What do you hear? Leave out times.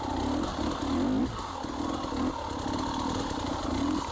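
KTM two-stroke enduro motorcycle engine ridden over rough trail, the throttle opened and closed in quick bursts so the engine note keeps swelling and dropping.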